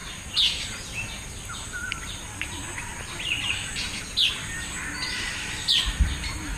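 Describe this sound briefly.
Birds calling in the morning.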